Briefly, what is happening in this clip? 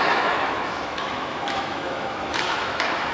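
Indoor box lacrosse play: irregular knocks and clacks of sticks and ball over a noisy echoing hall.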